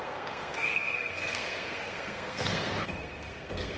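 A referee's whistle blows a single steady shrill note about a second in, stopping play, followed by a thump near the middle over the steady noise of the ice rink.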